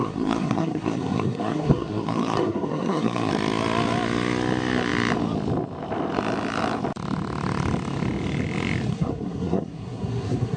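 Honda XR250 Tornado's single-cylinder four-stroke engine running, its pitch rising and falling once about three and a half to five and a half seconds in.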